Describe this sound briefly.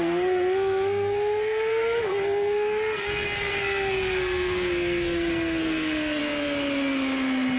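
Onboard sound of a 600-class racing motorcycle engine at speed on track.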